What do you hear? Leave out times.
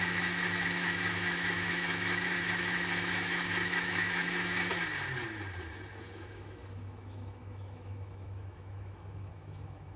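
Countertop blender motor running steadily as it blends a jug of white liquid.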